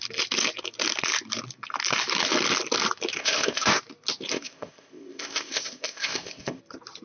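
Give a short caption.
Clear plastic wrapping crinkling and tearing as it is pulled off a trading card box's contents.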